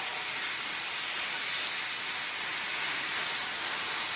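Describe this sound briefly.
6000 W fiber laser cutter cutting 14 mm stainless steel plate: a steady, loud hiss of assist gas jetting from the cutting head through the cut.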